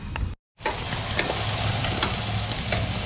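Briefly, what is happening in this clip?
Sliced sausage sizzling on a camp-stove griddle, a steady hiss with frequent sharp pops and clicks as metal tongs turn the slices.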